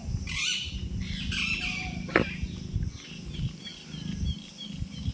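Birds chirping: scattered short high chirps, with a quick run of small chirps near the end. Underneath, low rumble and bumps close to the microphone, and one sharp click about two and a half seconds in.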